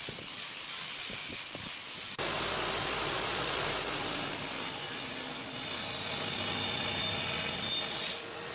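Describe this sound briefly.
Electric angle grinder with a sanding disc sanding across a wooden inlay panel: a steady high whir mixed with scratchy rubbing of abrasive on wood, broken by a few abrupt changes.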